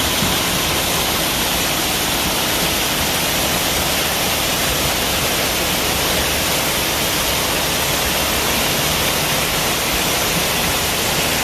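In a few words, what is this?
river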